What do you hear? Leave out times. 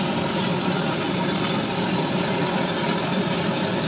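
Steady mechanical drone, with a few short metallic clicks as lead-acid battery plate groups are set into a steel jig.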